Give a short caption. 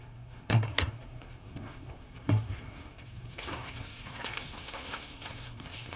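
Handling sounds in a small room: a few knocks and thuds, a stretch of rustling, and scattered light clicks from laptop keyboards, over a steady low hum.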